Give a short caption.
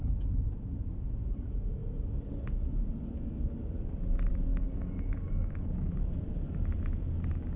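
A car driving, heard from inside the cabin: a steady low rumble of engine and tyres on the road.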